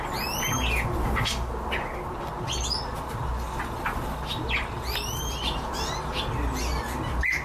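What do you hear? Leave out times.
Cage birds chirping, many quick high falling chirps throughout.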